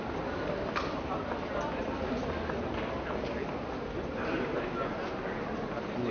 A memorial for a trader who was killed at his stall in Brixton market
from: Seven City Soundscapes